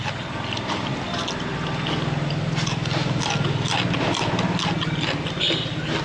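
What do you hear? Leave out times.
Close-up mouth sounds of a person biting and chewing crisp raw vegetables, a leafy stem and a yardlong bean.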